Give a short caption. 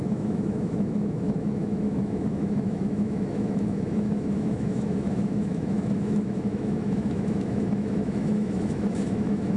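Steady cabin noise of a Boeing 787-9 airliner in cruise: a constant, loud rush of airflow and engine drone with a steady low hum.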